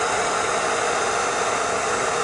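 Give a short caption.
A loud, steady rushing noise with no clear pitch, like a blower or static hiss.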